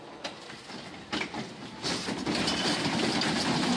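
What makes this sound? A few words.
roller coaster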